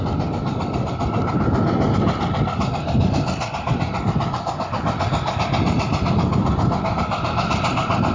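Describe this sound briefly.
Baldwin 2-4-2T narrow-gauge steam locomotive No. 762 'Lyn' working a train toward the microphone, its exhaust beats growing louder as it approaches.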